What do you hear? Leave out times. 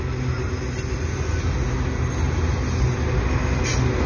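CN double-stack container train's well cars rolling past on the rails.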